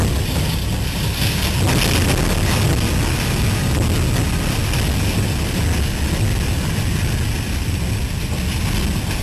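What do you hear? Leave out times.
Loud, continuous rumble of a train on the move, with wind buffeting a camera mounted on the front of the locomotive.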